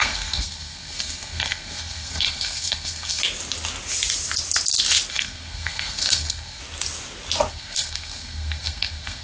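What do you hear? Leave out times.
Slime being squeezed out of a plastic piping bag into a bowl: faint scattered wet crackles and squelches with a few sharper clicks.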